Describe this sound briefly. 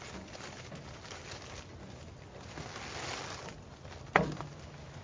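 Plastic bread bag crinkling and rustling as bread slices are taken out.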